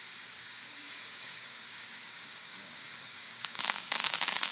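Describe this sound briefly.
Ground fountain firework hissing faintly.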